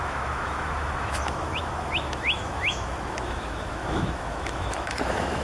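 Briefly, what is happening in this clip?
Male northern cardinal singing: four runs of quick, repeated down-slurred whistles.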